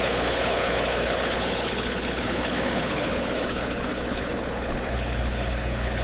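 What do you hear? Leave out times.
Engine of an engine-driven welding generator running steadily.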